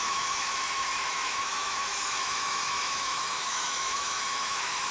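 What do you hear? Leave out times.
Makita XSH04 18V brushless sub-compact circular saw cutting through stacked plywood, with a dust-extractor vacuum running on its hose.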